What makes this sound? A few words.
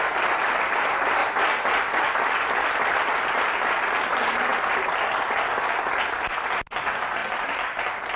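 audience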